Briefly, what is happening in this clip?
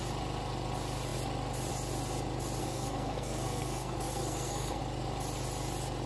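Compressed-air paint spray gun hissing in short spurts, on and off, as paint is sprayed, over the steady running of a small petrol generator powering the air compressor.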